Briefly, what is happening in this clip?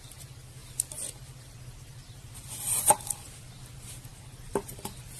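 Scattered light clicks and taps of ingredients and utensils being handled in a cooking pot while ingredients are mixed.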